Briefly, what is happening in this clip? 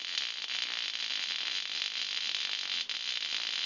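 A steady fan-like hum with a few light clicks.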